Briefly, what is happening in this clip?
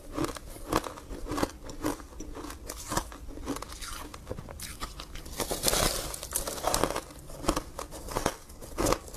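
Close-miked biting and chewing of powdery, frost-coated refrozen ice: a steady run of crisp crunches.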